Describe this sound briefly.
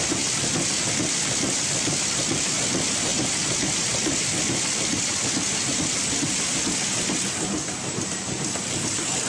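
Corrugated-carton folding and gluing machine running at high speed, a steady dense clatter of belts, rollers and feeding blanks with hiss and a low hum.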